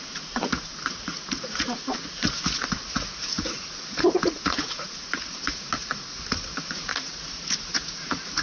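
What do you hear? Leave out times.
Chickens clucking softly a few times, over frequent light taps and clicks.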